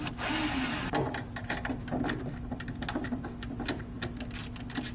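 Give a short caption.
Hand ratchet and socket clicking in short irregular runs as a bolt is run in and snugged, with light knocks of the tool against metal.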